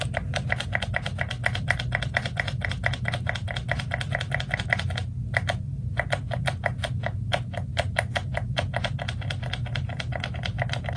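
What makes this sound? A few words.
spray bottle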